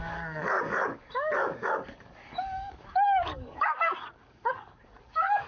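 A puppy barking and whining in a run of about eight short, high-pitched yelps, each rising and falling in pitch.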